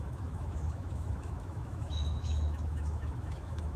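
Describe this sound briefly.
A small bird chirping outdoors.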